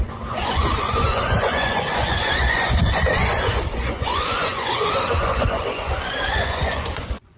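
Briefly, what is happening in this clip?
Electric RC car's motor and drivetrain whining, its pitch rising and falling again and again as the car accelerates, spins and slows with tape-wrapped rear wheels sliding on grass.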